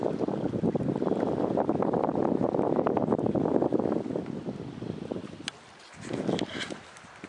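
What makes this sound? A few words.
creek water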